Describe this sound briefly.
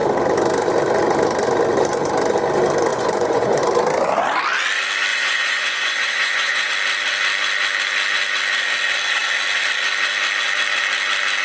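Benchtop drill press running while drilling a 2.5 mm pilot hole in mild steel flat bar.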